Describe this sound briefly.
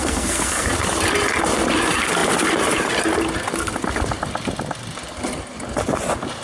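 Mountain bike rolling along a dirt trail through tall grass: grass and brush swishing against the bike, with scattered clicks and rattles from the bike over bumps.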